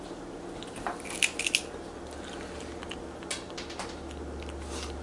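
Baby capuchin monkey chewing crisp puffed broccoli curls: a scatter of short crunches, several close together about one and a half seconds in and a few more spaced out later.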